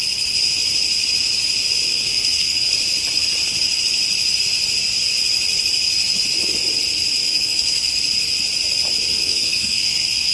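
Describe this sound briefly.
Night insect chorus: crickets and other insects trilling steadily and without a break.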